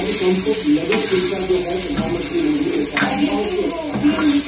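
Paneer and spiced gram-flour masala sizzling in a kadhai as a metal spatula stirs and scrapes it, with a few sharp clinks of the spatula against the pan, the loudest about three seconds in.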